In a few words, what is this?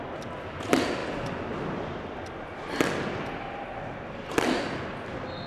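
squash ball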